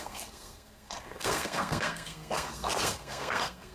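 Footsteps crunching over loose brick and plaster rubble, about two steps a second, starting about a second in.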